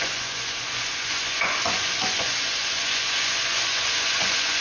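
Leftover bulgogi beef with mushrooms and vegetables sizzling steadily in a lightly oiled wok as it is stir-fried with two wooden spatulas. Several light knocks of the spatulas against the pan come through the sizzle.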